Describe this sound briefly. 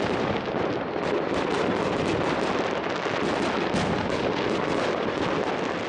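Fireworks going off all around: a dense, unbroken crackle of many overlapping bangs and pops, with no let-up.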